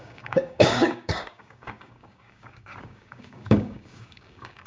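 Paper pages of a softcover activity book being flipped and rustled by hand, with a short loud burst about a second in and a dull thump later on.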